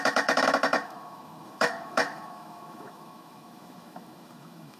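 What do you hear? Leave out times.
Hand-pumped hydraulic log splitter forcing its wedge into a big log under load.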